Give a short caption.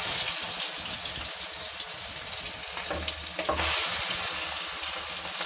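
Pieces of masala-coated rohu fish frying in hot oil in an aluminium kadai.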